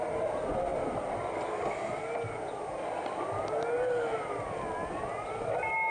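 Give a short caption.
Spider amusement ride running, heard from a rider's seat.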